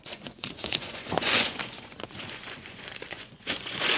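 Gift-wrapping paper crinkling and rustling as a wrapped present is handled and unwrapped, with two louder bursts, one about one and a half seconds in and one near the end.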